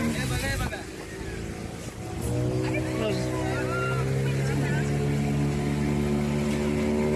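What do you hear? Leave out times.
Motorboat engine running steadily.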